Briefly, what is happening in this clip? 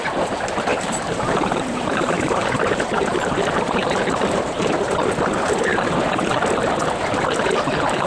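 Sped-up restaurant background sound: a dense, garbled, continuous wash of voices and noise.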